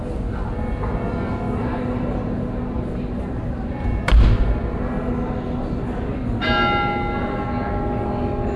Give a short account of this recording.
End of the walk during a quiet evening in Aarau, the bells toll nine o'clock